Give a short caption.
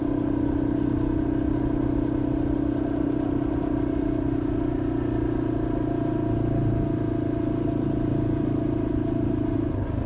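2003 Yamaha XT225's single-cylinder four-stroke engine running steadily as the motorcycle is ridden.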